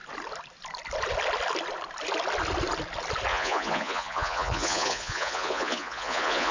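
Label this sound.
water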